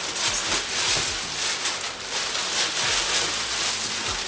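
Black plastic bin bag rustling and crinkling as hands rummage through it, in a dense run of quick crackles.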